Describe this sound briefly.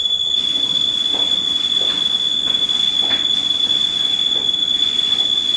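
A steady high-pitched whistling tone that holds level.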